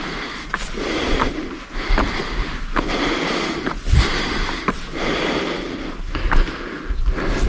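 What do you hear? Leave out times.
A hiker breathing heavily and walking.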